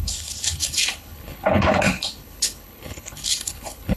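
Plastic piping bag full of slime crinkling as it is handled, with a longer, louder rustle about two seconds in, then the clicks of scissors snipping into the bag's tip.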